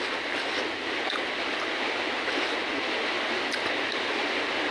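Eating sounds: a few sharp mouth clicks and smacks of chewing, about a second in and again near four seconds in, over a steady hiss.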